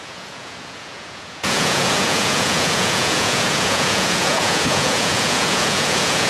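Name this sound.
waterfall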